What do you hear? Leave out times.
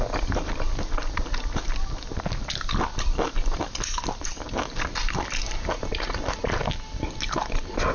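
Close-miked biting and chewing of a crusty stuffed flatbread: a steady run of crackly crunches.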